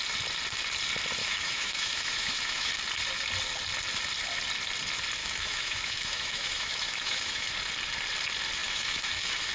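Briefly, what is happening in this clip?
Two whole fish frying in oil in a skillet over campfire embers: a steady sizzle with fine crackling pops.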